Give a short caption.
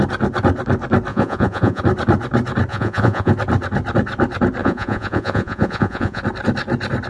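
A £5 scratchcard being scratched off by hand in quick, rhythmic back-and-forth strokes that rasp steadily on the card's coating.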